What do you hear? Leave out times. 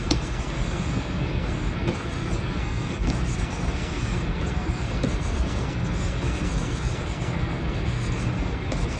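Stylus nib of a Wacom Cintiq 24 Pro scratching and rubbing across the pen display's etched glass in continuous sketching strokes, with a few faint taps of the pen on the screen.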